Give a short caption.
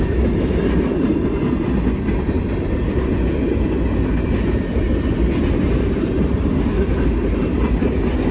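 Freight train of tank cars and open hopper cars rolling past close by: steel wheels clicking over the rail joints in a steady clickety-clack over a continuous rumble.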